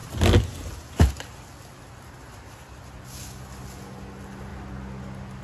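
Plywood dog-house roof panel being lifted off and set down on its edge: a heavy wooden thud about half a second in, then a sharp wooden knock, the loudest sound. A low steady hum follows.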